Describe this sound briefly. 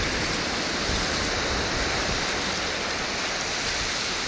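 Sea waves washing in against shoreline rocks, a steady rush that swells and eases, with wind rumbling on the microphone.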